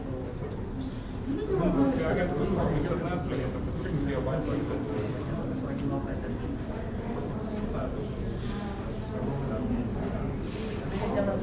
A recording of the Native American section of the Denver Art Museum